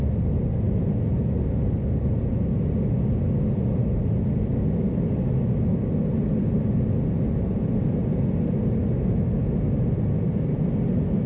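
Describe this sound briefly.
Steady low rumble of an Airbus A320's two jet engines and rushing air, heard inside the passenger cabin during the climb after takeoff.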